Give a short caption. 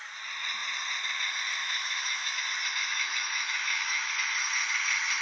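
Model trains running on layout track: a steady rattling whir of small metal wheels on rails and a small electric motor.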